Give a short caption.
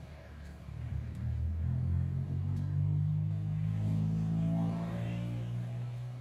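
Road traffic: motor vehicles driving past close by, their engines swelling and fading.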